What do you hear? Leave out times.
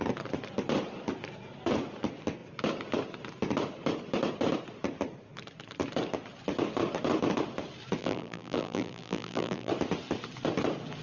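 Fireworks going off.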